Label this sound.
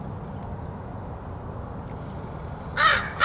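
crow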